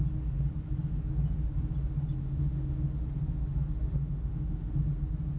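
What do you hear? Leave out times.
Motor ship's engines running under way, heard from the deck as a steady low rumble with an even, unchanging hum.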